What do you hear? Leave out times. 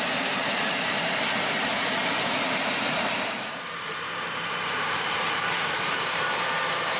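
Claas Jaguar 970 forage harvester chopping standing corn for silage, its engine and cutterhead running loud and steady.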